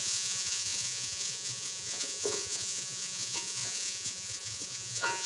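Tomato and chilli masala sizzling in hot oil in an aluminium pot as a wooden spatula stirs it: a steady hiss with a few knocks of the spatula against the pot, the loudest near the end ringing briefly.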